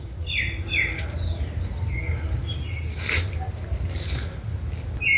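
Wild birds calling faintly in a wooded area: a pair of short chirps, a falling whistle, a held high note, and a louder chirped phrase near the end. A single sharp click comes about midway, over a low steady rumble.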